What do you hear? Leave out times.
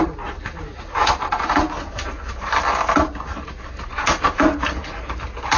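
Flexible plastic toilet pan connector (McAlpine) being twisted and pulled apart by hand: the corrugated plastic scrapes and rustles.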